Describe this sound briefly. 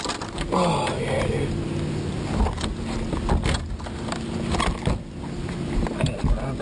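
Scattered sharp knocks and rattles as a hooked largemouth bass is fought, swung in and landed on the deck of a bass boat.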